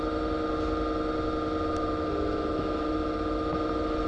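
Steady electrical hum: several constant tones over a low, even background noise, unchanging throughout.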